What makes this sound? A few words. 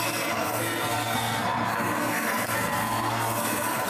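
machinery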